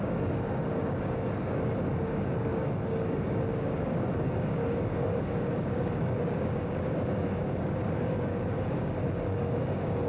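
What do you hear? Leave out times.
Steady cabin noise of a jet airliner in flight, the turbofan engines and rushing airflow heard from a window seat over the wing, with a steady hum throughout.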